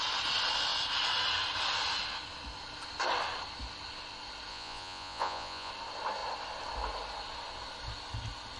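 Sound decoder of a model steam locomotive playing through its small speaker: a hiss of steam that fades about two and a half seconds in, then quieter running with two sharp clanks.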